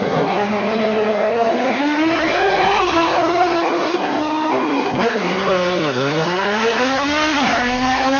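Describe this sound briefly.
Drag-racing motorcycle engines revving and accelerating, loud throughout.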